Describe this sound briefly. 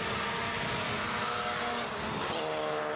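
Mazda Cosmo Sport's 10A two-rotor rotary engine running as the car comes down the straight toward the listener.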